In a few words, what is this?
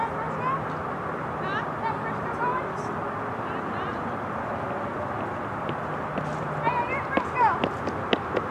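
outdoor ambience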